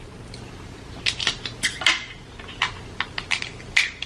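Dungeness crab leg shell cracking and snapping as it is broken open by hand: a string of sharp cracks, the loudest about two seconds in and again near the end.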